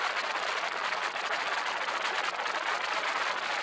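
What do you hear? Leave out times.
Steady rushing wind noise on the microphone of an open craft moving fast over the water, with no clear engine pitch and no change.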